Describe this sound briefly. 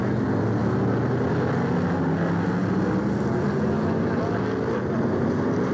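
A pack of BriSCA F1 stock cars racing round the oval, their big V8 engines running together in many overlapping, repeatedly rising engine notes as the cars accelerate.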